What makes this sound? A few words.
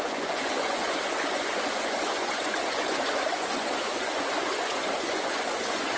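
running water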